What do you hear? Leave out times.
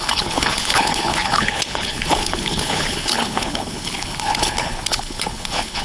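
Wood fire crackling with irregular sharp pops, mixed with a metal ladle stirring and knocking in a cast iron Dutch oven.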